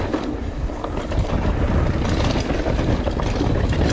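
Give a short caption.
Mountain bike riding down a dirt forest trail, heard from a camera mounted on the rider or bike: a steady low rumble of tyres and wind on the microphone, with constant rattling clicks as the bike runs over bumps.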